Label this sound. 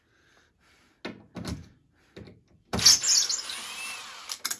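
cordless drill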